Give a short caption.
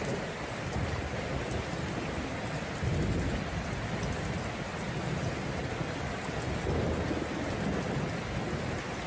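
Heavy rain falling steadily, with rolls of thunder rumbling in several times.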